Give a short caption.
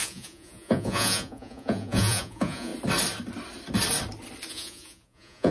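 Metal bench plane being pushed along the edge of a spruce board, shaving hiss after shaving hiss as the edge is planed square. The strokes come in two long runs, with a short pause between them and a few scattered strokes later.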